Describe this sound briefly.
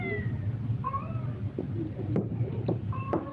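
A cat meowing repeatedly in short calls that bend up and down in pitch.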